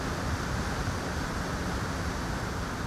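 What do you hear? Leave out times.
Steady rush of wind over the microphone of an airborne camera, a dense even hiss with no breaks.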